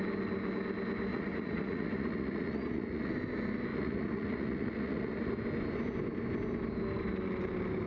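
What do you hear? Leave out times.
Quadcopter's DJI brushless motors and propellers running in flight, picked up by the onboard GoPro. A steady buzzing hum of several tones that shifts slightly in pitch with throttle.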